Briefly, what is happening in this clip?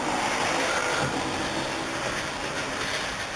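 Model railway running.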